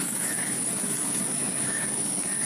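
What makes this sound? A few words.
insects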